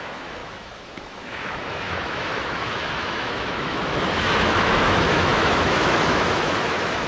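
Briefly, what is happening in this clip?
Ocean surf.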